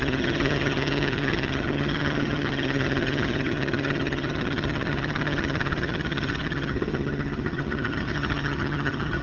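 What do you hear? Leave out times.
Kubota RT120 walk-behind power tiller's single-cylinder diesel engine running steadily, pulling a trailer loaded with sacks of rice.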